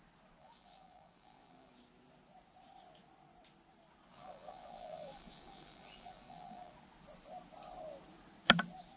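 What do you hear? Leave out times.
Spotted doves cooing back and forth, a caged decoy and a wild dove counter-calling each other.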